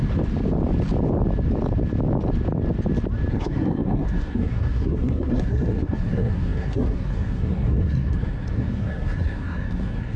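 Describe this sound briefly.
Wind buffeting a GoPro's microphone in a steady low rumble, with a faint steady high hum running through it and scattered irregular taps.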